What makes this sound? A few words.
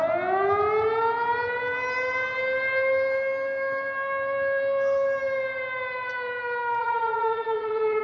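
siren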